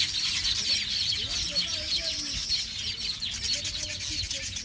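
A colony of weaver birds chattering, with many fast, high chirps overlapping into a continuous din. It grows a little fainter near the end.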